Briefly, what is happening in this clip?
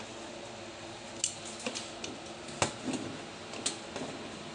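Metal pressure cooker lid being twisted open by its handle: a handful of sharp metallic clicks and clanks.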